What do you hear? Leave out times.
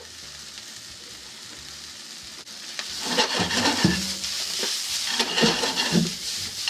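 Yakisoba noodles with chicken, leek and shishito peppers sizzling in a hot nonstick pan while being tossed with chopsticks, with the chopsticks now and then clattering against the pan.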